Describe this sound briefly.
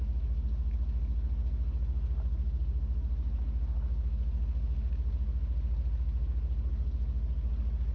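Fishing boat's engine running steadily, a loud, even low rumble.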